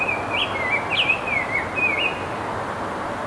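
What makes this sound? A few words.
grosbeak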